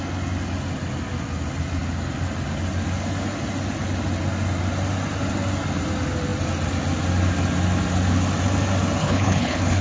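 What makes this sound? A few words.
tractor engine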